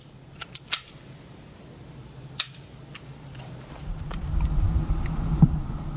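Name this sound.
pistol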